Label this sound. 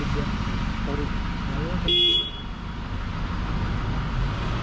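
car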